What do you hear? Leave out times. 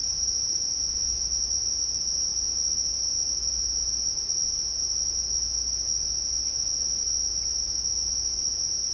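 Crickets chirping quietly in a steady, unbroken high chorus.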